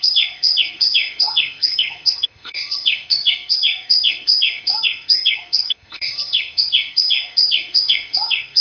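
Bird chirping in a fast, even series, about three short falling chirps a second. The series breaks off briefly twice and resumes in the same pattern.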